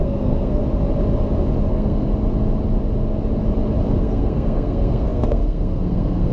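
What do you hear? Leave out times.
Honda Civic Type R's turbocharged 2.0-litre four-cylinder under full-throttle acceleration at very high speed, its pitch climbing slowly.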